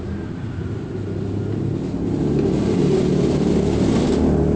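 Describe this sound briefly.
A motor vehicle driving past.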